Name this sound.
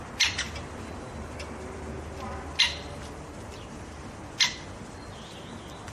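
woodpecker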